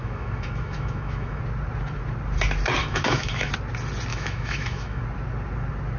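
Hands handling cardboard jewellery and perfume boxes: a few faint taps, then two sharp clacks close together about three seconds in, followed by a brief crackly rustle of card and tissue paper, over a low steady hum.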